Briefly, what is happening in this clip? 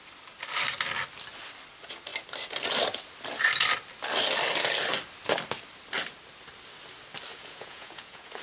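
Tri-ang Princess Elizabeth model locomotive's electric motor and worm gear whirring in stop-start spurts as it hesitates along the track.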